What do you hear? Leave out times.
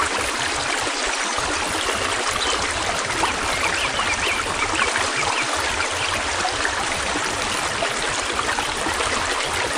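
Steady rushing and trickling of a flowing stream.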